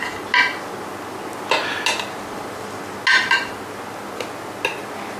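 Metal cutlery clinking against a china plate as roasted cherry tomatoes are set on it: a scatter of short, sharp clinks at uneven intervals, about nine in all.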